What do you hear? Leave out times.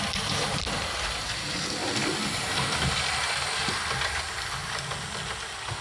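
HO scale model steam locomotive and freight cars rolling along the track: a steady rattle of small wheels on rails.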